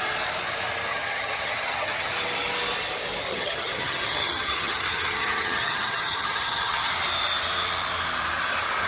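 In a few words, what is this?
circular saw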